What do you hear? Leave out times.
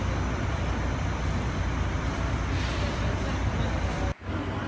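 Steady engine and road rumble of a bus.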